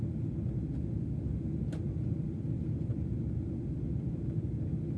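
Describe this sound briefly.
Steady low roar of a jet airliner's cabin noise in flight.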